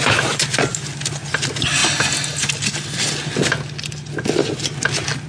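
Scattered light clicks and taps of small metal parts being handled as a retaining clip is fitted to the clutch master cylinder pushrod at the pedal, over a steady low hum.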